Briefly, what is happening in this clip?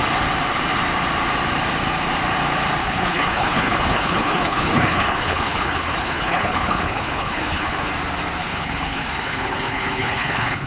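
Ducati Scrambler Sixty2's air-cooled V-twin running under way, with road and wind noise. The sound jumps abruptly a few times.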